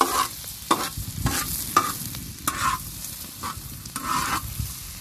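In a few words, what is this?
frying pan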